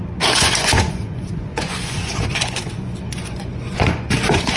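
Paper and cardboard rustling as a takeout box and the pastry inside it are handled, with a short rustle ending in a knock about a second in and a sharper knock about four seconds in.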